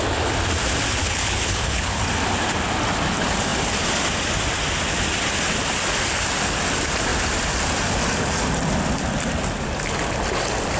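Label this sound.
wind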